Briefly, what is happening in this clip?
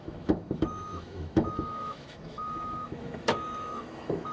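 Clunks and knocks of a car's hood latch being worked and the hood lifted open.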